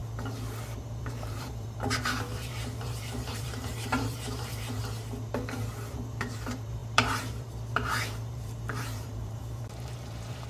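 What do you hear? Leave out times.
Wooden spatula stirring and scraping a thick tomato sauce around a nonstick pan.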